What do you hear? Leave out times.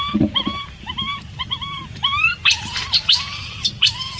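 Baby macaque crying.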